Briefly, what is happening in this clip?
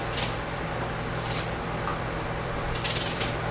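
A small kitchen knife slicing through firm, peeled raw mango, giving short crisp cutting sounds at irregular intervals.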